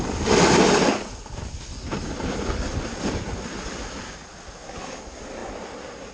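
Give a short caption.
Snowboard sliding and scraping over packed snow, with wind buffeting the camera's microphone.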